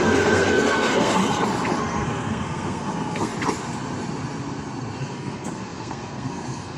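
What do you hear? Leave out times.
ČD class 471 CityElefant double-deck electric unit running past on the rails, wheels rumbling.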